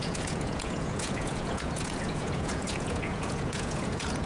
Gabre, France - Melting snow
Melting snow on leaves with wind, Zoom H6